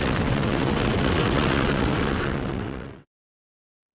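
A Delta II rocket's engines heard from the ground during liftoff and ascent, a steady rushing noise with a deep low end. It fades a little and cuts off abruptly about three seconds in.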